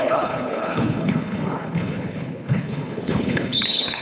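Basketball game in a gym: voices calling out across the court and a basketball bouncing on the hardwood, then a loud, sharp referee's whistle blast near the end.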